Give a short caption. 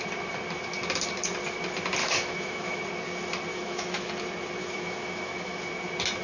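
Pasta machine rolling out a sheet of polymer clay, over a steady hum, with a few sharp knocks of clay and tools on the tabletop.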